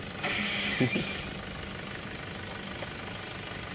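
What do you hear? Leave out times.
Nissan Patrol off-roader's engine running at low revs as the vehicle crawls slowly down a rocky track.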